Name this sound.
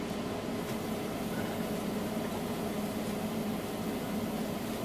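air stapler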